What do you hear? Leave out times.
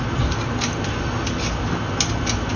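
Raw potatoes being peeled by hand over a steel sink: irregular light scrapes and clicks of the blade on the skin, over a low steady hum.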